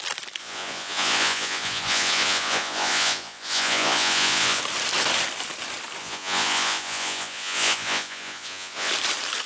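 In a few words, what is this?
footsteps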